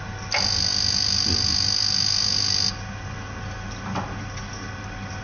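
Gas boiler start-up attempt with its EBMpapst RG148 combustion fan humming steadily. About half a second in, a loud hissing buzz, typical of the ignition spark, starts with a click, lasts about two and a half seconds and cuts off suddenly. A couple of faint clicks follow.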